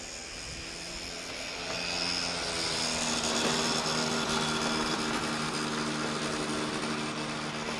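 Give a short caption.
Dassault Falcon 7X business jet taxiing past on its three Pratt & Whitney Canada PW307A turbofans: a steady jet whine over a low hum that grows louder as it approaches.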